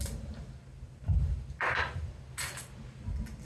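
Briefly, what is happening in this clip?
Plastic Lego pieces clicking and rattling as they are handled and pressed together, a handful of separate sharp clicks with soft knocks underneath.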